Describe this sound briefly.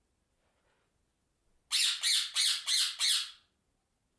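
Sulphur-crested cockatoo screeching.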